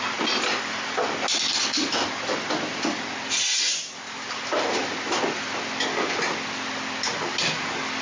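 Compressed-air blow gun blasting drilling swarf out of a tractor carburettor bore: one short hiss of about half a second halfway through, among scattered light metallic clinks and taps.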